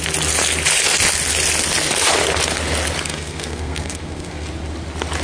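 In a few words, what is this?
footsteps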